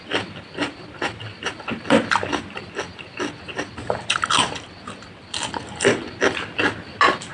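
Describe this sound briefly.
A man chewing and smacking his lips close to a lapel microphone as he eats rice and raw vegetables by hand: a dense, irregular run of short wet mouth clicks and crunches.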